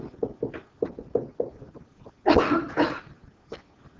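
A pen or stylus taps and scrapes on a writing surface in short strokes, several a second, as handwriting goes on. About two and a half seconds in, a man gives a quick double cough, the loudest sound.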